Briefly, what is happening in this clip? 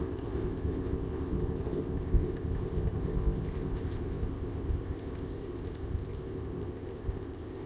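Wind rushing over the microphone while cycling: a steady low rumble with no engine note.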